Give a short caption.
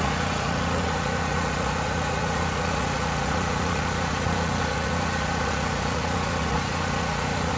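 Westinghouse WGen5300 dual-fuel portable generator's engine running steadily at a constant speed.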